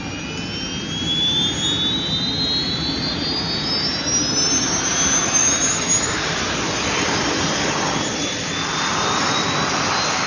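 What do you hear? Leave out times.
The jet suit's small jet turbines, worn on the pilot's arms and back, run loudly with a rushing noise.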